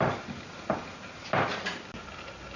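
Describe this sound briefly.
Wooden rolling pin knocking and clacking against a wooden pastry board while thin rounds of dough are rolled out.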